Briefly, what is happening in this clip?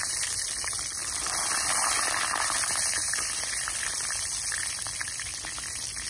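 Spiders frying in hot oil in a wok over a wood fire.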